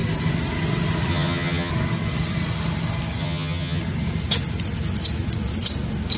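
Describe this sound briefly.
Steady low rumble of a motor vehicle engine running nearby.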